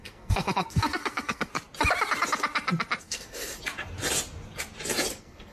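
Eating sounds, with short slurps of noodles in the second half. About half a second in comes a loud, fast-pulsing pitched sound lasting some two and a half seconds.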